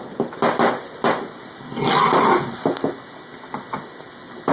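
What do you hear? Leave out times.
Scattered clicks and knocks of a paintball marker being handled and set down on a wooden table during reassembly.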